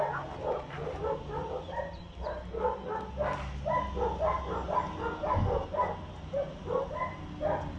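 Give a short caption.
Several dogs barking and yipping in short, rapid calls that overlap and go on almost without a break.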